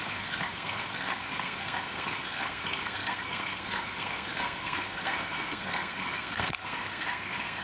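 Steady background hiss with no clear rhythm, broken by one sharp knock about seven seconds in.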